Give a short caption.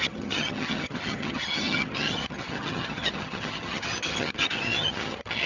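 Many short, high chirps and twitters, like a chorus of small birds, over a low steady background murmur.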